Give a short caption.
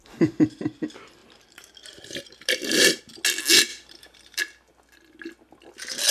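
A few gulps of a drink from a glass jar.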